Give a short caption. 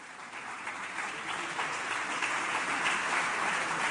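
Audience applauding.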